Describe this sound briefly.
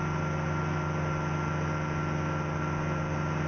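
Powered parachute's rope-started engine and propeller running at a steady pitch in level flight, heard from the cart, an unbroken loud drone.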